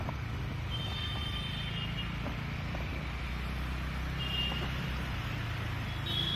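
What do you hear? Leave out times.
Steady low engine hum and road noise from a moving vehicle on a concrete road.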